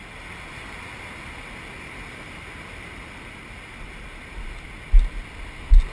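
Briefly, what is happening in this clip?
Steady wash of surf breaking on a sandy beach.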